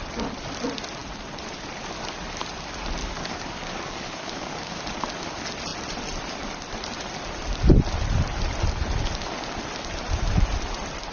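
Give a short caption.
Steady rain falling on a swimming pool and wet paved terrace, an even hiss that grows gradually louder.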